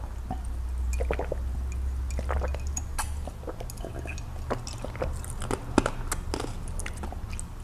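Close-miked gulping and swallowing as a person drinks from a glass, picked up by a clip-on chest microphone: irregular wet gulps and mouth clicks over a low steady hum.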